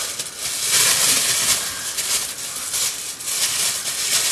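Thin clear plastic gloves from a hair dye kit crinkling and rustling as they are handled, in a string of uneven crackles.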